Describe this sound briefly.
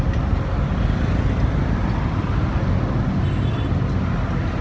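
Steady, continuous noise of traffic on a busy road.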